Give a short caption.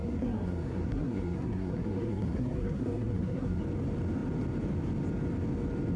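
Airbus A319 cabin noise at a window seat over the wing in flight: a steady, loud roar of engines and rushing air, with a constant mid-pitched hum running through it.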